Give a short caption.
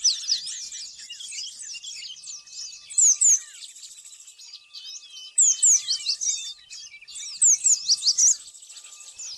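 Cinereous tit (gelatik batu) calls from a bird-lure track: dense high chirping.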